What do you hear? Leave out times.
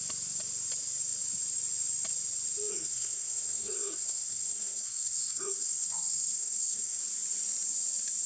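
Steady, high-pitched drone of an insect chorus.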